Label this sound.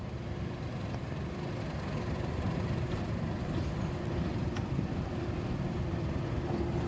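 diesel locomotive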